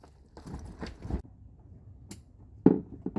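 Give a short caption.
Velcro strips on a canvas storage bag being peeled apart.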